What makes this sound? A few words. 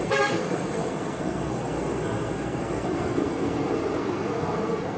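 horn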